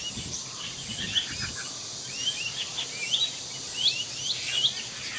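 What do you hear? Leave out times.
Many short, quick bird chirps, some sliding upward, scattered over a steady high-pitched insect drone.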